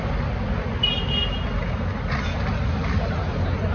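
City street traffic: cars and vans moving slowly past at close range, a steady rumble of engines and tyres, with a brief high-pitched toot about a second in.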